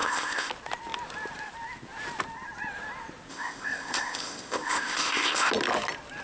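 Geese honking over and over, many short calls overlapping, with sharp crackles from a wood campfire. A louder burst of rustling comes near the end.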